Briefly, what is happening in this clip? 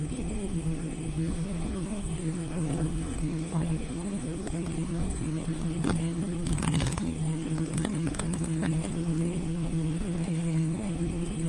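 Quadcopter's electric motors and propellers buzzing steadily in flight, a low hum with a thin high whine on top. Occasional clicks and crackles break through.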